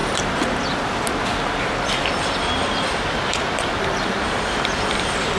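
Tabby cat eating dry kibble from a plastic tub: scattered short crunches and clicks, a pair of sharper ones about halfway through, over a steady faint hiss.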